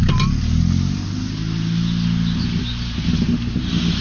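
Remapped Škoda Octavia RS 1.8T turbocharged four-cylinder engine with a custom exhaust and cold air intake, running while the car is driven and heard from inside the cabin. A sharp click sounds about a third of a second in.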